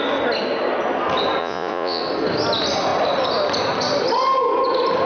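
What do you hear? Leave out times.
Many voices talking at once in a reverberant gymnasium, with basketballs bouncing on the hardwood floor now and then.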